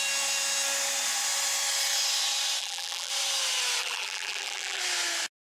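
Cordless drill running with a cutting bit in plywood, enlarging a slot. Its whine holds steady, then drops in pitch as the motor slows under load, and it stops about five and a half seconds in, starting again just before the end.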